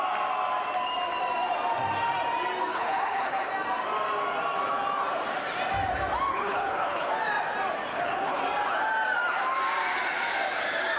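Heavy-metal concert crowd cheering and shouting with many voices at once, the band not playing. A low thud sounds twice, about one and a half and five and a half seconds in.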